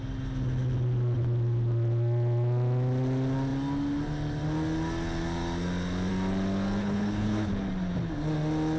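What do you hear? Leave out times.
Mazda MX-5's 1.6-litre four-cylinder engine running hard on track, heard onboard.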